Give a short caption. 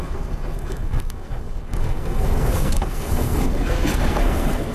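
Heavy truck's diesel engine running with a steady low rumble as it hauls a loaded lowboy trailer at slow speed.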